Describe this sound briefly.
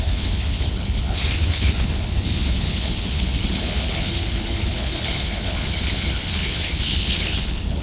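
Small metal hand trowel scraping into sandy soil: about ten short, sharp scrapes at irregular intervals over a steady background hiss.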